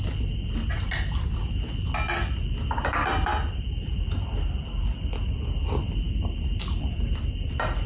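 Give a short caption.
Close-up eating sounds: chewing, a sip from a small glass bowl, and scattered light clinks of glass and dishes.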